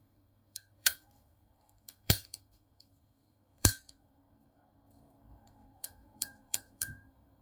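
Metal multitool being unfolded: the handles swing open and clack into place, giving a series of sharp metallic clicks, some with a short ring. Two loud clicks come about half a second in and midway, and a quick run of four comes near the end as the pliers jaws open.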